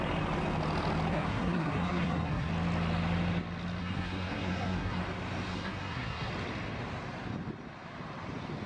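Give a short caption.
Airbus A319 airliner's jet engines running as it moves along the runway: a steady jet rumble and hiss.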